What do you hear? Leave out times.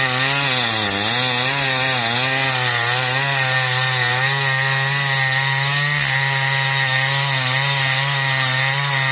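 Jonsered two-stroke chainsaw running at full throttle while ripping a jackfruit log lengthwise.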